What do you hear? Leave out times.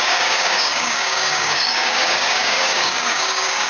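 Power drill with a long masonry bit boring into a poured concrete wall through a pre-drilled wooden upright, making the pilot hole for a Tapcon concrete screw.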